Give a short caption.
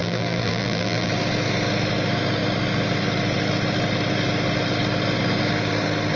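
Diesel tractor engines of a Sonalika DI 50 and a John Deere 5050 running steadily.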